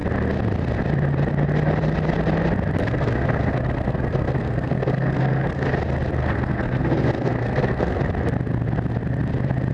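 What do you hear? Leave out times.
Motorcycle engine running under way, heard from the bike itself with wind rushing over the microphone; the engine note rises several times as the rider accelerates.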